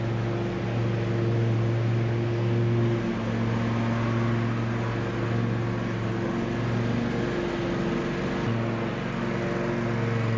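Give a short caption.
Bobcat stand-on commercial mower's engine running steadily while mowing, a continuous even engine hum.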